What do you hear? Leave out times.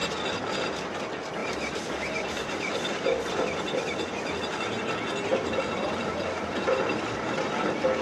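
Fowler steam roller driving slowly along, its machinery clanking steadily with many small clicks.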